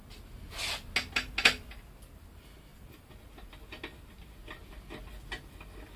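Hand tool clicking and light metal knocks as a fender strut bolt is worked loose on a Harley-Davidson Slim: a quick run of sharp clicks about half a second in, then a few scattered softer ticks.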